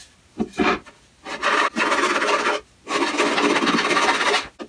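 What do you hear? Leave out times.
Small hand file rasping back and forth inside a drilled slot in a wooden bench leg, in bursts of strokes with short pauses, smoothing the ragged walls left by a brad-point bit so a lag screw can slide in the slot. A few sharp clicks fall between the bursts.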